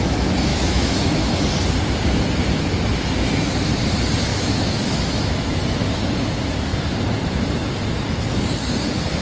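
Seoul Metro Line 2 MELCO chopper-control electric train running past on elevated track: a steady rumble of wheels on rails and running gear, with a hissing upper edge.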